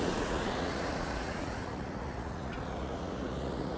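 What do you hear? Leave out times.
Steady rush of river water pouring over a low concrete weir, with wind buffeting the microphone.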